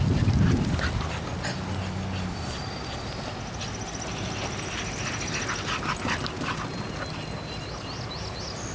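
Two pit bulls at play, with dog sounds and scattered taps and thumps. A thin, high, steady tone comes and goes in the middle.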